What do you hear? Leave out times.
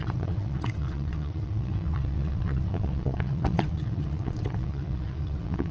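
Close-up mouth sounds of a person chewing a handful of rice and duck: scattered soft clicks and smacks over a steady low hum.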